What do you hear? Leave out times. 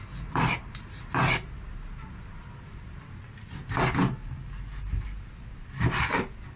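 Kitchen knife slicing through a tomato and striking a wooden cutting board.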